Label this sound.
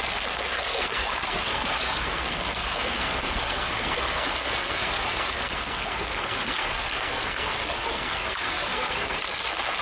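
water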